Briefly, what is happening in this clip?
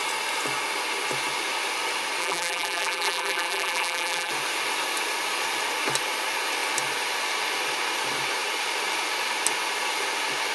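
Handheld propane torch burning with a steady hiss as its flame heats an aluminium pop can for brazing with an aluminium rod.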